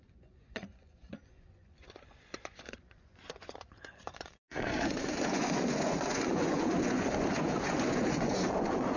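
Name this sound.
scraping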